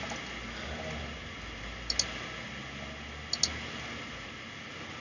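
Computer mouse clicking: two quick double clicks about a second and a half apart, over near-silent room tone.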